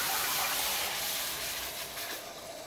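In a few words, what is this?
water flow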